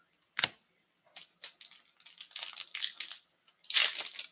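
Foil wrapper of an Upper Deck hockey card pack being torn open and crinkled: irregular crackling and rustling that grows loudest near the end. Two sharp taps come first, at the start and about half a second in.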